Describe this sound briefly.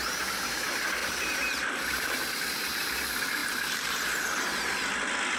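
Small electric motor and gears of a homemade toy tractor whirring steadily with a faint whine, straining under load as it drags a brick-laden trailer through wet mud.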